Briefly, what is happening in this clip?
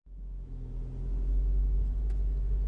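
Audi Q5 driving along a dirt forest track, its engine and tyres a steady low rumble heard from inside the cabin.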